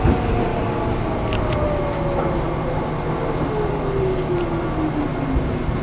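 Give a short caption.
Tobu 9000 series electric train braking to a stop, heard from inside the car.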